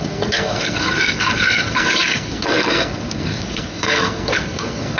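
Onion, garlic and ginger sizzling in butter in a metal pot while a metal spatula stirs them, scraping the pan bottom in repeated, irregular strokes. This is the first sauté (gisa) of the aromatics.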